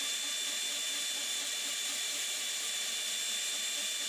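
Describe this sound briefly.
Portable line boring machine cutting through the ductile-iron boom pivot bore of a Cat 416C backhoe under a heavy feed, set hard to keep chatter out. Its drive motor whines steadily with a fast rhythmic pulsing as the bar turns, and the cut is running smoothly.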